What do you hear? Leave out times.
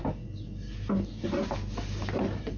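Long thin wooden rolling pins working flatbread dough on round wooden boards: irregular wooden knocks and rubbing as the pins roll and tap against the boards, over a faint low steady hum.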